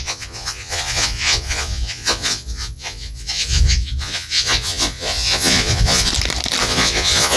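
Foil booster-pack wrapper crinkling while trading cards are handled, a dense crackle that grows louder and busier from about five seconds in.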